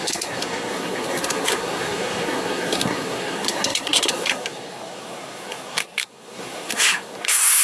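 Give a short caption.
Wet tile saw with a new 10-inch diamond blade: the motor running.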